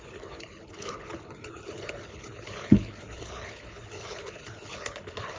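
Small spiral whisk stirring egg yolk and cream in a ceramic bowl: a soft, steady patter of light ticks, with one sharp, louder knock about halfway through.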